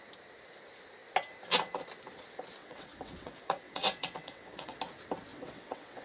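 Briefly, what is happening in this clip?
Brake disc bolts clinking against the steel disc and wheel hub as they are set in place and turned in with a hex key: scattered sharp metallic clinks and ticks.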